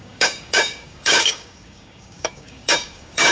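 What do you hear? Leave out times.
Hammer striking wheel studs to drive them through the new rotor into the hub flange: repeated metal-on-metal blows at an uneven pace, often in quick pairs, each ringing briefly.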